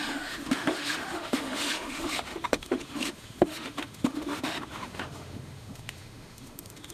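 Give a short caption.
A metal ladle stirring and scraping a thick goat curry in a large aluminium pot, with irregular clinks and scrapes against the pot over a steady hiss of the cooking.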